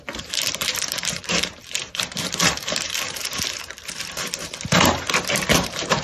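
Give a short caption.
Black plastic wrap and packing tape crinkling and tearing as a box cutter slices a parcel open, in irregular crackles.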